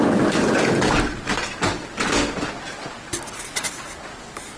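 Heavy thunderstorm rain, loud at first and fading away, broken by several sharp clicks and knocks from about a second in.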